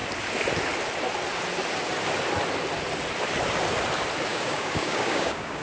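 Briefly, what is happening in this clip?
Steady wind and small waves washing, with wind buffeting the microphone.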